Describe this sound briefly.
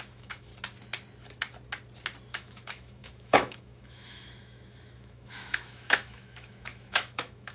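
A deck of tarot cards being shuffled by hand.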